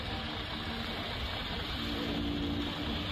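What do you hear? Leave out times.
Steady city street noise with a vehicle engine idling, its low hum fading in and out.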